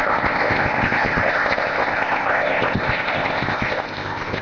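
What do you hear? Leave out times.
Small brook running beneath snow cover, a steady trickling and gurgling of water through openings in the snow.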